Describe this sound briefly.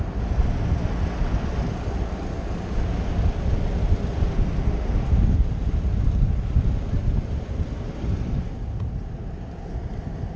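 An engine running steadily, a low, even hum.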